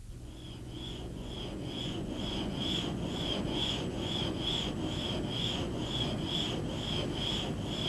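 A glass mirror blank being ground back and forth over a glass tool disc with coarse 120-grade carborundum grit. Each push and pull gives a faint gritty scrape, about two a second, in a steady rhythm that grows slightly louder.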